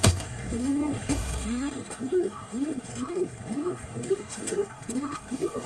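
A bird calling a series of short, low hoots, about two a second, each rising and then falling in pitch. A couple of sharp clicks come right at the start.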